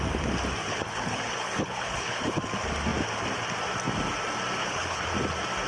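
Mountain river water rushing over rocks: a steady, dense hiss with no breaks.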